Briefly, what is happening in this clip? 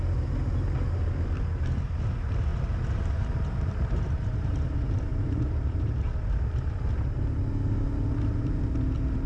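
Road vehicle's engine running under way on the move, its pitch slowly rising and falling with the throttle, under a heavy low rumble of wind and road noise on the mounted camera's microphone.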